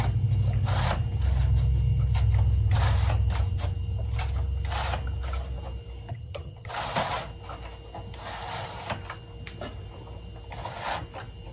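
Metal needles of a knitting machine's needle bed clicking and rattling under a pressing hand as a new sponge bar is pushed along beneath them, with a low rubbing rumble through the first half.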